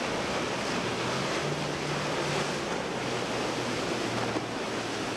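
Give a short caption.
Outboard-powered boat running fast through choppy inlet water: a steady rush of waves, wake and spray over a low engine drone that shifts in pitch now and then.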